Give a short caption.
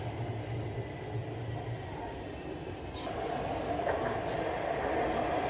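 Lahore Orange Line metro train running on its elevated track: a steady rumble of wheels and running gear.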